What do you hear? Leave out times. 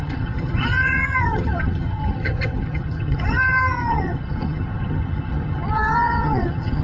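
Cat meowing from inside a wire carrier.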